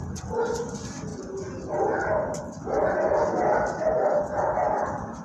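A dog vocalizing in a series of drawn-out calls about a second long each, with short pauses between them.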